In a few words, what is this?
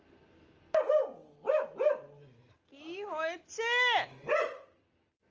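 dog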